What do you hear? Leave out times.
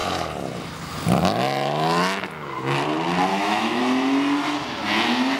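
Drift cars' engines revving hard, the pitch climbing and dropping over and over as the throttle is worked through the slides, with tyre squeal from the sliding tyres.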